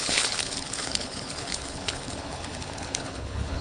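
Magnesium burning on a block of dry ice: a steady hiss with scattered sharp crackles as sparks fly.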